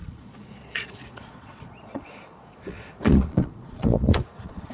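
Pickup truck door being handled: a soft knock, then a cluster of dull, heavy thunks a little past halfway as the crew-cab rear door's latch releases and the door is worked open.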